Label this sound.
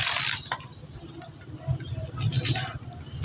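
coconut husk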